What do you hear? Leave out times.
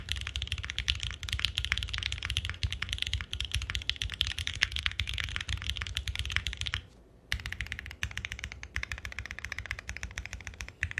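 Steady, fast typing on a 60% mechanical keyboard built on a gummy O-ring mounted PCB with lubed Alpaca linear switches and GMK keycaps.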